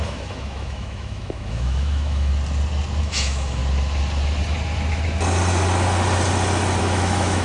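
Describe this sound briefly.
Heavy diesel engines of earthmoving machines running: a deep, loud drone that shifts in pitch and level several times as the machines work.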